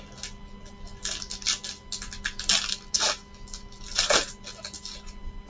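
Trading cards being handled and stacked by gloved hands: a string of short rustling, scraping sounds, the loudest about two and a half and four seconds in.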